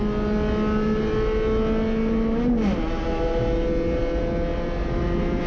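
B-Spec race car's small four-cylinder engine pulling hard, its pitch climbing slowly through a gear. About two and a half seconds in it upshifts with a quick drop in pitch, then climbs again, and near the end the engine note drops away. Heavy wind and road noise runs underneath.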